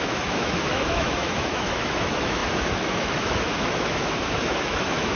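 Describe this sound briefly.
Fast river rapids rushing steadily, with an even, unbroken water noise.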